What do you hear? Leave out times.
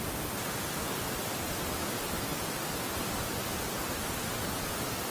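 Steady, even static hiss with nothing else heard in it.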